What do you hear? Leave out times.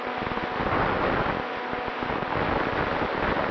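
Wind rushing and buffeting over the microphone of a camera riding on a flying RC warbird, with the steady whine of its Cobra brushless electric motor and propeller underneath. The low buffeting eases for short spells now and then.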